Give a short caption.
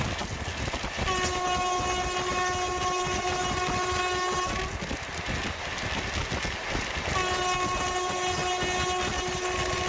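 Locomotive horn of an express train running through a station at full speed, heard from an open coach door.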